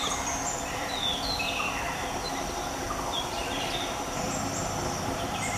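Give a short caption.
Forest ambience.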